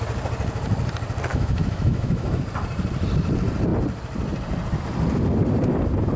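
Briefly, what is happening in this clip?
Honda Forza 250 (MF13) scooter's single-cylinder engine idling steadily through its stock exhaust.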